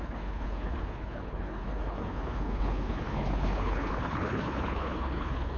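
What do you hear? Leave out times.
Steady rumble of wind and tyre noise from an off-road Segway riding along a pavement, with road traffic going by alongside.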